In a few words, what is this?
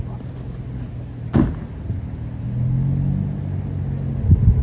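dirt bike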